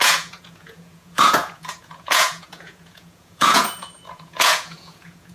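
Nerf Accustrike Quadrant spring-plunger dart blaster being primed and fired in turn: sharp plastic snaps about a second apart, the heavier ones the plunger firing darts and the lighter ones the priming handle being pulled back.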